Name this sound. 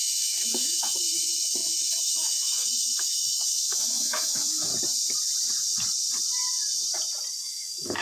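insects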